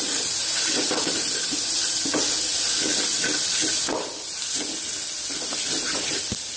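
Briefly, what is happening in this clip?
Wooden spatula stirring and scraping sautéed button mushrooms and flour around a metal pot, with irregular scrapes and knocks over a steady sizzle. The flour is frying in the pot to cook out its raw taste.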